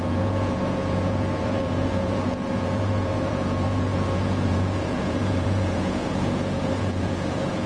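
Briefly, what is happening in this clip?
Engine of a bateau-mouche river tour boat running steadily under way, a constant low drone with a steady hum, over the rushing wash of its wake.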